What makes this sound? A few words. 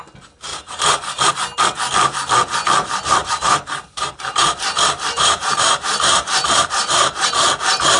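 hand saw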